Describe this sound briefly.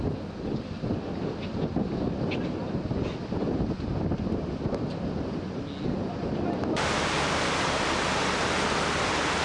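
Wind buffeting the microphone aboard a cruise boat, over the low steady rumble of the boat's engine.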